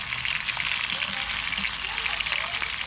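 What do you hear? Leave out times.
Rolled beef steaks searing in hot vegetable oil in a frying pan: a steady sizzle with dense fine crackling. The meat is being browned only on the outside.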